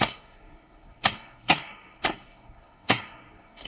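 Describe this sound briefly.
Repeated chopping strikes of a hand-held tool against a tree.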